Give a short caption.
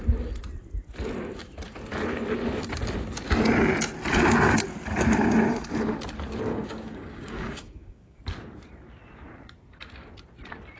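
Mountain bike riding past close by on a dirt and rock trail.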